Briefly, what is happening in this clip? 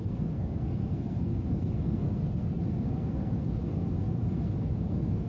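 Steady airliner cabin noise at cruise: the even rumble of the engines and airflow heard inside the cabin.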